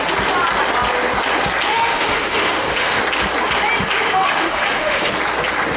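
Congregation clapping hands, scattered and uneven claps, with faint voices underneath.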